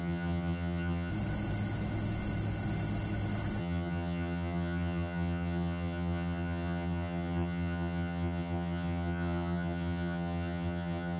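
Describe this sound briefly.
Rolls-Royce Tay turbofans of a Fokker 70 running at taxi power, heard from inside the cabin. A steady engine whine sits over a low hum and rushing noise.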